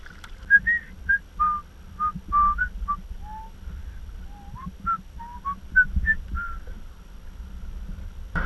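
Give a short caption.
Sea water slapping against a kayak's hull, with a steady low rumble and occasional knocks.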